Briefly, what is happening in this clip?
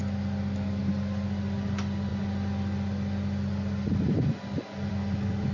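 Steady low mechanical hum of a running motor, with scattered light clicks from a plastic caliper and pen being handled against a helmet shell.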